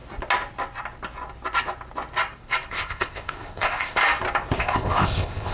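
Hands handling the plastic rear fender of a 1983 BMW R100RS and its bolt hardware: irregular rubbing and scuffing on the plastic, with small taps and clicks.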